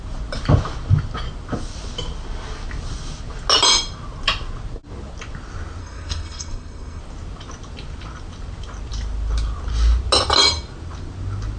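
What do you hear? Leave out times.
Forks and spoons clinking and scraping on ceramic dinner plates during a meal.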